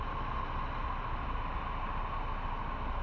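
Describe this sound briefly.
Steady wind and road noise of a motorcycle ride.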